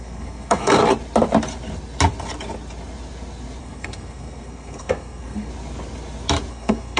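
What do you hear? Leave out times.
Metal tongs clacking against a disposable aluminium foil tray as sausages are turned, in scattered groups of sharp clicks and scrapes.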